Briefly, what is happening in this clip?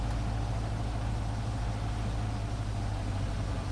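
Cessna 150's four-cylinder Continental O-200 engine and propeller droning steadily, heard inside the cabin on final approach.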